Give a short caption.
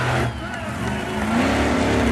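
Monster truck engine revving hard, its pitch climbing and falling again and again as the truck spins donuts.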